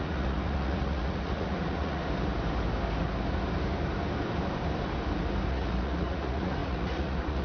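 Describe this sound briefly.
GE diesel-electric locomotives hauling a train.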